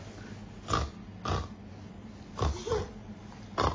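A person making four short, separate noises about half a second to a second apart, then a toddler starts shouting loudly near the end.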